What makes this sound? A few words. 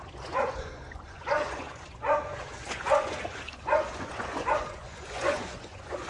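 dog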